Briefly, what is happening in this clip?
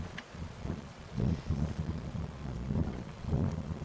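Chainsaw revving up and down in several bursts.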